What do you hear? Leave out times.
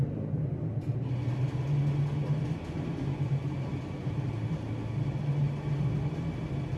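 Farsoon eForm selective laser sintering 3D printer running.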